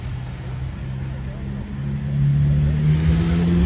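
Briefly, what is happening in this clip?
City street traffic.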